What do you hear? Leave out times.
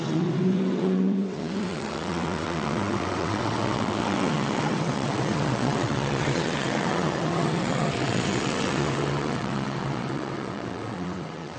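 Ferrari 599's V12 engine revving and accelerating, its pitch climbing and falling in repeated pulls.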